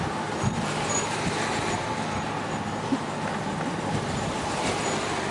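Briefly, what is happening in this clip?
Steady noise of a motor vehicle running close by, with a faint steady hum.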